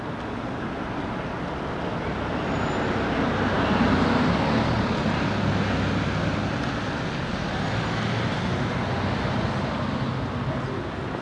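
Road traffic: a motor vehicle passing along the street, its sound swelling to a peak about four seconds in and then fading slowly.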